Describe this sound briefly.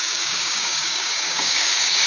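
Thick tomato-and-capsicum masala sizzling steadily in a nonstick kadai over a gas flame.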